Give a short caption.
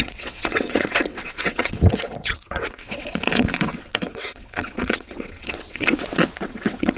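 Close-miked eating: a person chewing and biting into a grilled whole chicken leg, a continuous run of small wet clicks and chewing noises.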